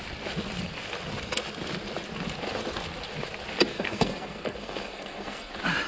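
Full-suspension mountain bike rolling over a rough forest trail: tyre rumble on dirt and rock with frequent rattles and knocks from the bike, the sharpest about three and a half seconds in as it rides over rock, and wind on the microphone throughout.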